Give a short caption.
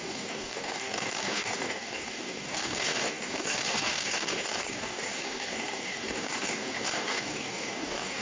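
Riding noise from a camera on a moving bicycle: tyres rolling on pavement and the bike rattling, with frequent sharp knocks over bumps, heaviest a few times along the way.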